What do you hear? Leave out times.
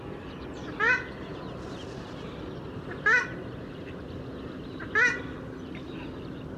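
Purple swamphen (Porphyrio porphyrio) giving short, sharp nasal calls.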